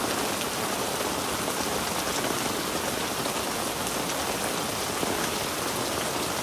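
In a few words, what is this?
rain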